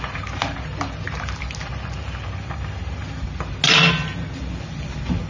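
Rice in water stirred with a spatula in a stainless steel pot, with a few faint ticks, then about four seconds in a single sharp clank with a short ringing as the spatula is knocked against the steel pot.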